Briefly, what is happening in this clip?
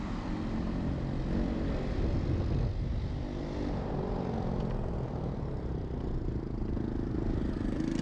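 Riding noise from an electric scooter moving through city traffic: a steady rumble of wind on the microphone and road noise, with cars around.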